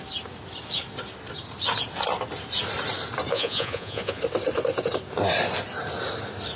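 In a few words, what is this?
ignition coil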